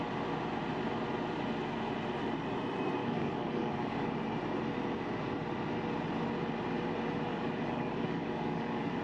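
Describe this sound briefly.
A 70-ton rotator wrecker's diesel engine running at raised idle to drive its hydraulics, a steady, loud mechanical drone with a hum in it while the rig is worked from the rear controls.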